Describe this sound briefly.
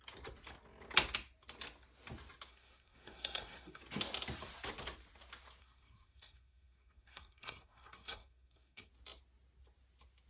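Irregular plastic clicks and rattles as small Molex wire-harness plugs are worked off a mini-split air handler's control board.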